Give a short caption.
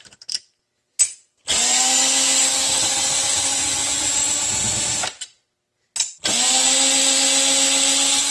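Cordless drill-driver backing screws out of aluminium brackets.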